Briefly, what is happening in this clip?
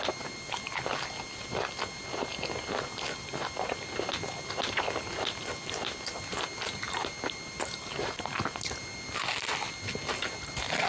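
Close-miked biting and chewing of kernels off a cob of multicoloured corn: irregular crisp crunches.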